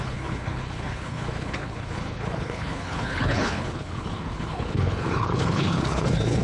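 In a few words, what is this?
motorcycle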